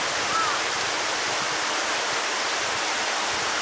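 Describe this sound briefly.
Outdoor ambience: a steady, even rushing hiss.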